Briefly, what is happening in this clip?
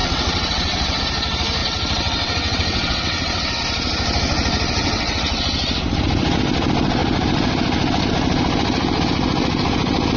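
Homemade engine-driven circular saw running steadily while ripping acacia planks, a high whine over the engine.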